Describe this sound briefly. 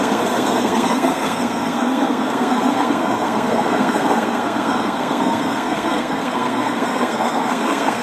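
Model trains running on a layout: a steady rolling hum of wheels and motors that holds even throughout.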